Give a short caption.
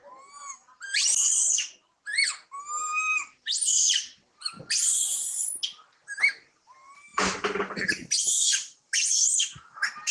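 A baby long-tailed macaque screaming and crying over and over: high-pitched screeches alternate with shorter, clearer whimpering cries, with brief pauses between them. It is the distress crying of an infant wanting to nurse.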